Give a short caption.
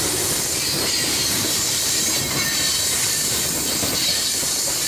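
Freight train of steel coal hopper cars rolling steadily past close by, wheels rumbling on the rails with a steady high-pitched wheel squeal.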